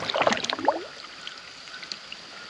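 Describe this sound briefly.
A small boat being paddled on calm water.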